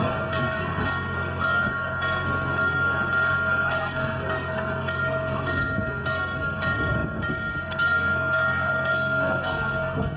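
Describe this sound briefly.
Norfolk & Western J-class 4-8-4 steam locomotive No. 611 under steam and moving slowly. A steady whine runs throughout over hissing steam and irregular puffs.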